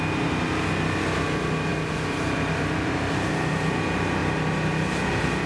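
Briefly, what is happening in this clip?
Whale-watching boat's engine running at a constant speed, a steady drone with an even hum and no change in pitch.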